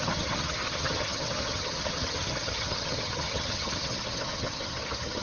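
Hot oil sizzling steadily around breaded catfish pieces deep-frying in a skillet.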